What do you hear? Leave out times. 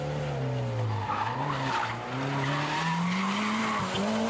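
Rally cars driven hard one after another through a tight course: engines revving high and dropping sharply again and again with gear changes and lifts, with tyre squeal in the turns.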